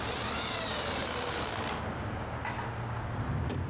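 Corded power drill running under load into a pressure-treated wooden beam for about two seconds, its pitch wavering as it bites, then stopping. A sharp knock comes near the end.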